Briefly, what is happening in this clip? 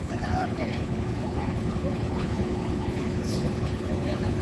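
Fairground din: a steady low rumble of ride machinery mixed with crowd voices.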